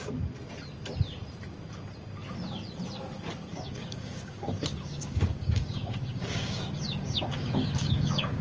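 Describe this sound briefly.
Chickens clucking.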